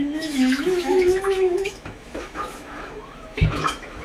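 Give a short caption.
Water splashing and trickling in an infant bath tub as a child pours from a cup over a newborn.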